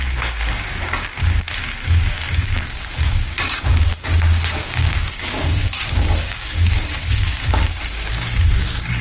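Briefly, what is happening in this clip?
Shredded cabbage sizzling in hot oil as it is stir-fried in a metal wok.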